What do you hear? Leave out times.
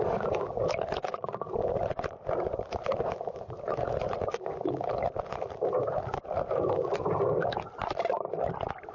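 Muffled underwater sound picked up by a camera held below the surface: a steady gurgling rush of water with many scattered clicks and knocks.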